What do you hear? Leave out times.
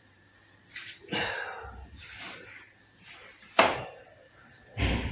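Newspaper rustling in a handful of short, irregular bursts, with a couple of light knocks, as a clothes iron is pressed and shifted through the paper against the bottom edge of a laminated cabinet to re-stick loose PVC edge banding.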